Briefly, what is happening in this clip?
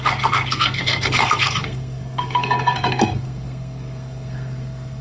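Silicone whisk stirring hot chocolate mixture in a saucepan: rapid swishing and scraping against the pan in three spells, over a steady low hum.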